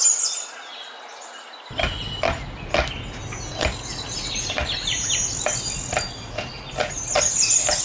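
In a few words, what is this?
knife chopping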